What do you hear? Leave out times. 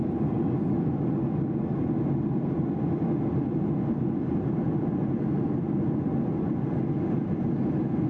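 Steady low drone of jet engines and rushing air, heard inside the cabin of a Boeing 737 airliner in cruise flight.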